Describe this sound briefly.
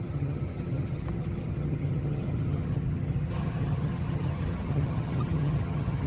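Steady low rumble of road and engine noise heard inside a moving car's cabin.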